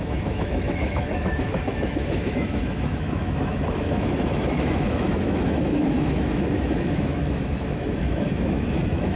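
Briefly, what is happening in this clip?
Cars of a mixed freight train, covered hoppers and tank cars, rolling past close by: a steady rumble with the clickety-clack of wheels on the rails.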